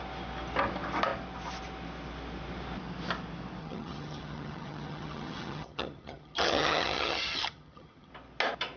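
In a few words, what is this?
power tool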